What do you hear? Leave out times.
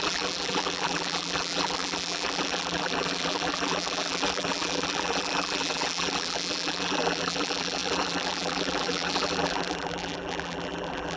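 Twin jet engines of an All Nippon Airways Boeing 777-300 at takeoff thrust as it lifts off and climbs away: a loud, steady jet noise with a high whine.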